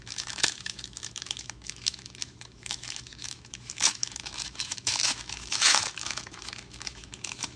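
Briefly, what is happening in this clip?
Foil wrapper of a 1992 Pro Set NFL football card pack crinkling as it is handled and torn open.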